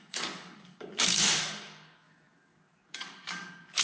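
Several irregular sharp clanks and knocks of tools and metal parts during work on a split tractor, the loudest about a second in with a ringing decay that dies away over about half a second, and another sharp one near the end.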